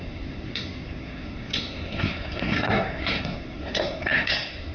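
Crab leg shells being cracked and snapped open by hand: a series of sharp cracks and crunchy clicks, loudest about three seconds in and again near the end.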